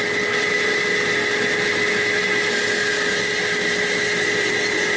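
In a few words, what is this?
bandsaw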